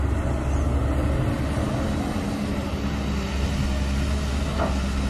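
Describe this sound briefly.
Caterpillar 320D2 hydraulic excavator's diesel engine running steadily as the machine swings.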